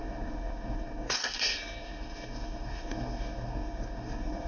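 Air rifle shot fired at an iguana in a tree: a sharp crack about a second in, then a second crack about a third of a second later.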